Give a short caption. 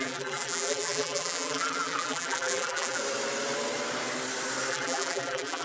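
Several racing kart engines running hard as a pack goes round the track. Their pitch wavers up and down, and the sound swells and fades again and again as karts pass.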